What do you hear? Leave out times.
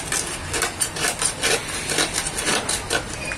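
Utility knife blade scraping and cutting along the edge of glued-on sandpaper to trim off the excess: rapid rasping strokes, broken by a few short pauses.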